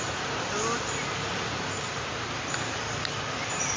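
Outdoor insects buzzing steadily, with short high chirps on and off and one sharp click about three seconds in.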